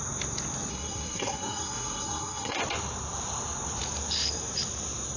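Steady high-pitched chorus of insects, with a few sharp metallic clinks of hand tools being handled, the loudest two close together near the middle.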